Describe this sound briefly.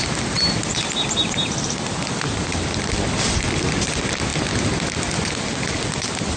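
Wood campfire crackling steadily with frequent sharp pops and snaps.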